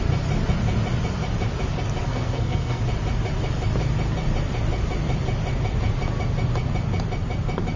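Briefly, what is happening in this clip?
Steady road traffic noise with an engine idling close by: a low hum with an even, rapid pulse.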